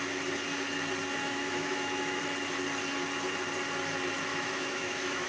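Countertop blender motor running steadily, blending watermelon and ginger with lemon juice and water. Near the end the motor winds down, its pitch falling as it nearly stops, then it starts up again.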